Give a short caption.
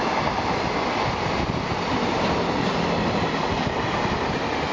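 JR Freight container train hauled by an EF210 electric locomotive running through.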